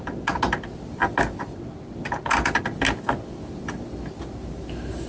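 A CPU heatsink-and-fan unit being handled and set back onto the processor: faint, scattered clicks and light taps, bunched in a few clusters in the first half.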